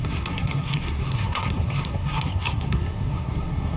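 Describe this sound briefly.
Light, irregular clicks and taps of a small Phillips screwdriver turning screws into a circuit board.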